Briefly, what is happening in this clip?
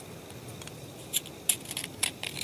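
Steel edge of a Frost 162 hook knife drawn in short strokes over a Victorinox Dual Sharpener while the other side of the edge is sharpened. It makes a string of irregular sharp metallic scrapes and clicks.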